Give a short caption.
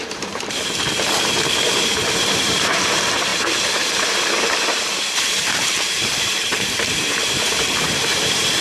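Mountain bike rolling along a dirt singletrack: a steady hiss of tyres on dirt, with scattered clicks and rattles from the bike.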